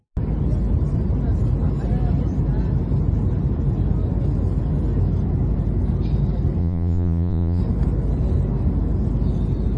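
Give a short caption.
Loud steady rumble of an airliner cabin in flight.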